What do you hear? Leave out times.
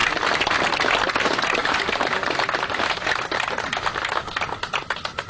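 A crowd applauding, many hands clapping at once.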